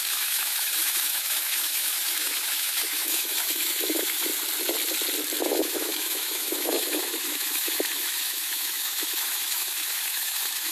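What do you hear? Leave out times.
Steady rush of water.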